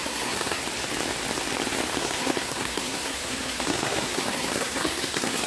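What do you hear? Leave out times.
Heavy rain falling steadily and splashing on surfaces, an even hiss without a break.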